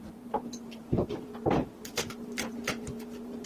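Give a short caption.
Small hacksaw cutting through a softwood slat in four bouts of quick back-and-forth strokes, with short pauses and a few light knocks between, over a faint steady hum.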